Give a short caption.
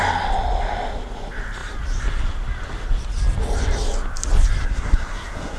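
Outdoor ambience with birds calling now and then, over a steady low rumble of wind on the microphone.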